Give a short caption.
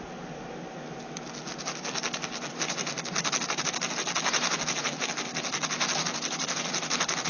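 A nail file rasping in quick, rapid strokes against a guinea pig's upper front teeth, filing them down.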